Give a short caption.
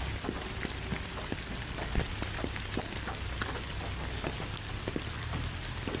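Steady rain falling, a continuous hiss with many individual drops ticking, a few of them louder than the rest.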